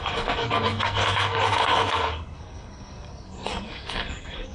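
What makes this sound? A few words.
soil sieve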